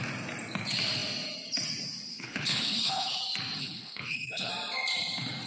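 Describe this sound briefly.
A basketball bouncing on a hardwood gym floor during a pickup game, with sneakers squeaking as players run and cut.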